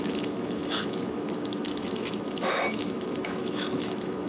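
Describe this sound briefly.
A spoon scraping and clinking against ceramic dishes while food is served onto a plate.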